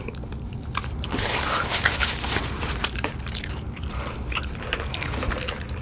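Close-miked eating of crunchy fried chicken wing: chewing with sharp wet mouth clicks, and a louder, denser stretch lasting about a second, starting about one and a half seconds in.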